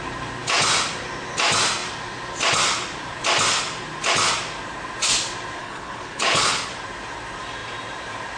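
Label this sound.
clicks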